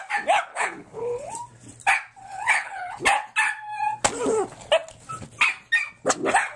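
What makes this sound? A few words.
dog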